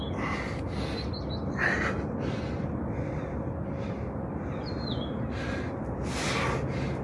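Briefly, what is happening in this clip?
A man breathing hard through push-ups.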